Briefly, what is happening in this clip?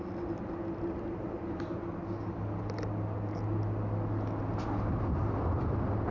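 A steady low machine hum.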